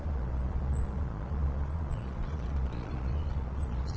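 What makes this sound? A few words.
bird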